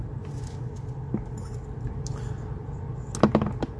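Small metallic clicks and taps from handling a freshly opened brass Abus EC75 dimple padlock and its lock-picking tools, with a quick cluster of sharper clicks about three and a half seconds in.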